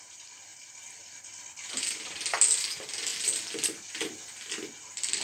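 A chain of dominoes toppling, a rapid clatter of small pieces tipping over and clicking against each other that starts about one and a half seconds in.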